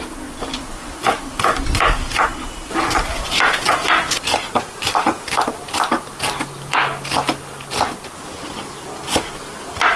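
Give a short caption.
Chef's knife slicing bell peppers on a wooden end-grain chopping board: quick runs of sharp knocks of the blade against the wood, with short pauses between the runs.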